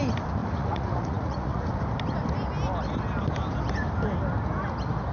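Ambience of a soccer match: distant voices of players calling near the start over a steady low background noise, with a few short sharp knocks of a football being kicked, the loudest about three and a half seconds in.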